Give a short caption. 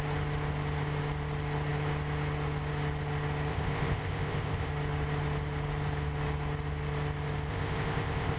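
Rotorway 162F helicopter's engine and rotor drivetrain running at steady takeoff and climb power: a loud, unchanging drone with a strong hum and a rough low rumble beneath it. The engine is a four-cylinder horizontally opposed unit.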